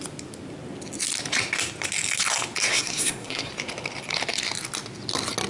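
Close crinkling and tearing handling noise from hands at work. A dense crackly stretch of about two seconds starts just over half a second in, followed by scattered clicks and crackles.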